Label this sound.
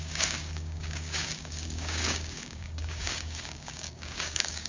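footsteps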